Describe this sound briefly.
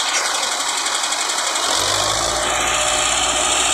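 Belarus MTZ-510 tractor's diesel engine running steadily while its hydraulics tip a loaded soil trolley.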